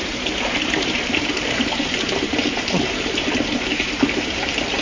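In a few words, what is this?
water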